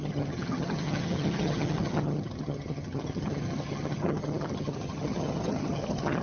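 Wind rumbling on the microphone: a dense, uneven low rumble with no distinct tones.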